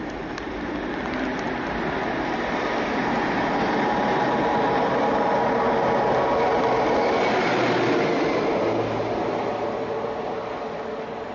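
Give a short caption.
British Rail Class 92 electric locomotive 92003 approaching and running through.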